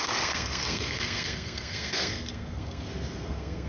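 Plastic packets of expanded clay pebbles rustling as they are picked up and handled: a burst of rustling at the start and one short sharp rustle about two seconds in.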